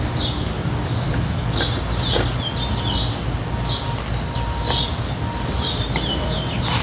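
Small birds chirping in short, repeated, downward-sliding notes over a steady low hum, with a couple of faint knocks as the rifle's action is set into its wooden stock.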